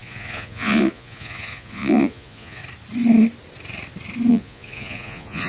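Domestic cat (orange tabby) purring in close-up, the purr swelling about once a second with each breath, six swells in all.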